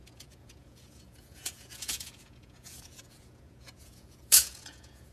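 Small embossed metal miniature license plates being handled, with light ticks and a soft swish. About four and a half seconds in there is one short, sharp metallic clatter as a plate is laid onto a stack of others.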